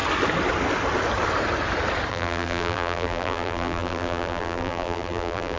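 Small stream of water babbling and splashing over rocks, a steady rush that grows slowly fainter.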